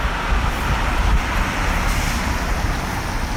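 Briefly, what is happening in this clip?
Street ambience on a wet road: a steady hiss of traffic and tyres on wet pavement, with wind rumbling on the microphone.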